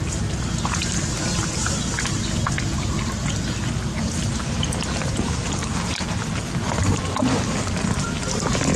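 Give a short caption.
Long-tailed macaques picking food pellets from an open hand: scattered small clicks and taps over a steady low rumble.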